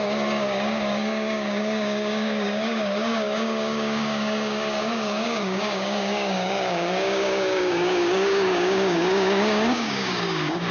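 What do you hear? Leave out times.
Diesel pickup of the 3.0 pulling class running at full throttle under load on a pull. The engine's drone climbs slowly in pitch.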